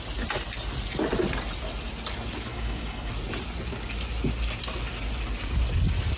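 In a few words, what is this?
water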